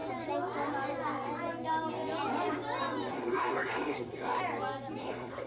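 Many children talking at once in a classroom, their voices overlapping in continuous chatter.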